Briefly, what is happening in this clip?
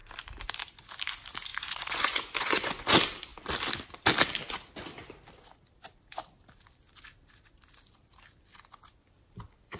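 Hands squeezing, poking and pulling apart slime and soft foam clay, making crackling, crinkling and tearing sounds.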